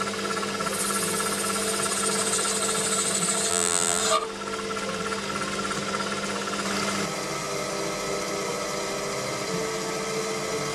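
Proxxon PD 250/e mini lathe running while the tool cuts the brass-lined bore of the workpiece: reaming, then knocking the corner off the inner edge. The sound changes abruptly about four and a half seconds in.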